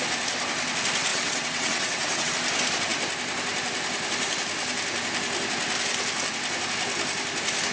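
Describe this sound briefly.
Automatic vial filling and capping machine running steadily: a continuous mechanical clatter of many small ticks from the indexing mechanism and glass vials knocking together on the rotary table, over a thin high whine.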